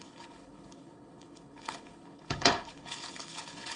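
Thin clear plastic packaging crinkling as it is handled and pulled off a metal skimmer spoon, faint at first, with one sharper, louder crackle about two and a half seconds in, then denser crinkling.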